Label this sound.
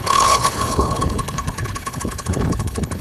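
scooter engine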